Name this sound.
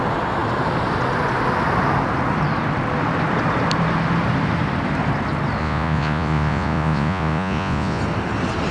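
traffic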